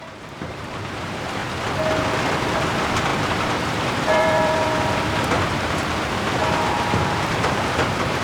Soundscapes > Nature
Ambient recording of rain and thunder out of an open window in the town. At the beginning you can hear church bells. Due the recording you can hear birds. Zoom F3 Rode NTG 5